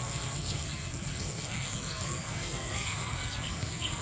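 Outdoor ambience of small birds chirping in many short, scattered calls over a steady high-pitched insect trill, with a low rumble beneath.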